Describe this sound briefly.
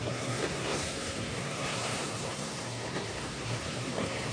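Tomato, ginger-garlic and spice masala sizzling steadily as it fries in oil in a pot.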